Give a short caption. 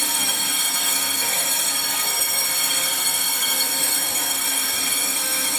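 Steady high-pitched machine whine made of many held tones, unchanging throughout.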